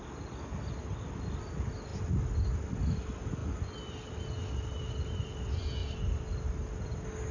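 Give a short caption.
Crickets and other insects trilling in a steady high chorus.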